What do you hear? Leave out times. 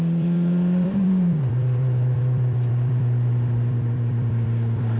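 A 2004–2006 Mazda 3's 2.3-litre four-cylinder engine droning while the car is driven, heard from inside the car.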